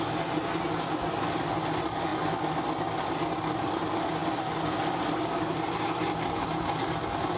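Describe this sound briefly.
Waste-oil burner firing into a furnace: a loud, unbroken roar of the flame, with a steady hum of fixed tones beneath it.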